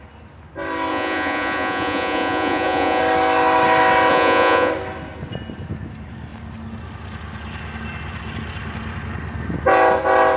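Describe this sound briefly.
An approaching BNSF freight train's diesel locomotive sounds its multi-tone air horn: a short blast.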